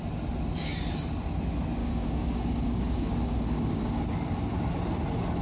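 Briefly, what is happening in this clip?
A steady low rumble that slowly grows louder.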